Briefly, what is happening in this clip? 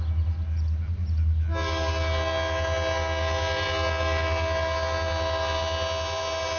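Diesel locomotive's multi-note air horn.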